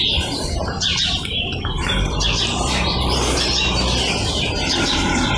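Small songbirds chirping faintly, a scatter of short calls that comes and goes.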